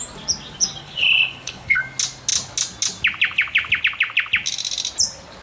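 Nightingale singing a varied phrase: high clear whistles, sharp clicks, then a fast run of about a dozen down-slurred notes, closing on a buzzy trill.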